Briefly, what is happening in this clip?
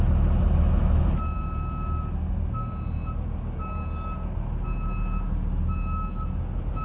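New Holland TC5.30 combine harvester reversing.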